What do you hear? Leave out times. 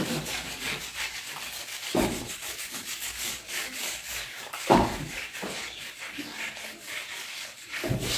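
Close-miked eating: fingers mixing and scooping rice and egg curry on steel plates, with mouth sounds of chewing.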